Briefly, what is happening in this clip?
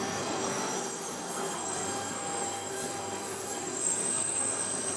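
Shinkansen bullet train pulling slowly into the platform, with its wheels squealing in several steady whining tones over the rolling rumble.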